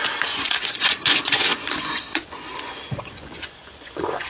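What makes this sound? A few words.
plastic bottle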